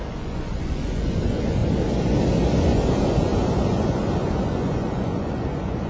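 A long rushing splash of seawater as a breaching great white shark crashes back into the sea, swelling to a peak about two and a half seconds in and then slowly easing off.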